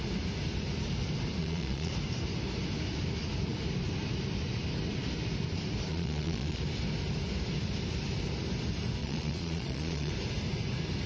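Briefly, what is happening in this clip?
Freight train of open-top box wagons passing at speed: a steady, loud rumble of steel wheels rolling on the rails.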